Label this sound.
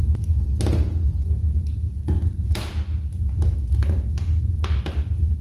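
fireplace fire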